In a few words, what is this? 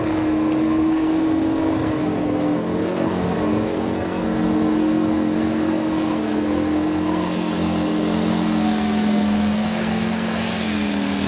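tank engine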